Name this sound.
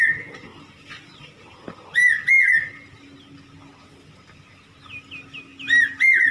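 bird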